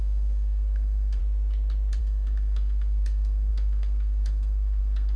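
Computer keyboard typing: irregular, separate key clicks as a short command is typed, over a steady low hum.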